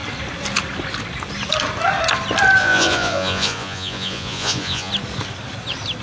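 A rooster crowing once, about one and a half seconds in, over small clicks of hands picking at food; short high chirps follow in the second half.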